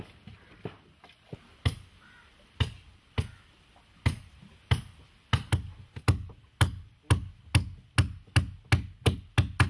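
Repeated sharp knocks of a hand tool striking wood as a carpenter works the coconut-fibre stitching inside a sewn boat's wooden hull. There are a few faint taps at first, then loud blows from about one and a half seconds in, about one a second, quickening to about three a second.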